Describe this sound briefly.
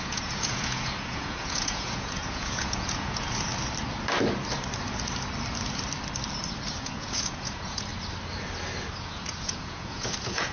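Hobby knife blade scraping under dried Woodland Scenics Water Effects icicles and peeling them off a sheet.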